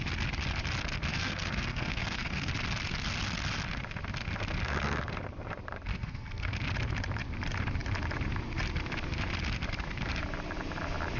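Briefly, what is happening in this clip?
Ford Focus RS at track pace, heard from inside the cabin: its 2.3-litre turbocharged four-cylinder running hard under a heavy blanket of wind and road noise.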